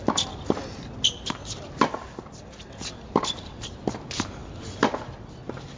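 Tennis rally on a hard court: sharp pops of a racquet striking the ball and the ball bouncing on the court, about one every second, unevenly spaced, with the player's shuffling footsteps between strokes.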